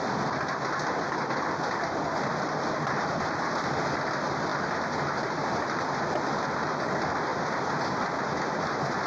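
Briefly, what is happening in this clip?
Hailstorm: hailstones and heavy rain pelting the ground in a steady, dense hiss.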